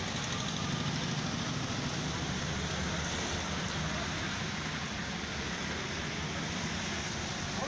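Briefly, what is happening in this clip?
Steady heavy rain and wind noise, with vehicle engines running and passing slowly on the wet road.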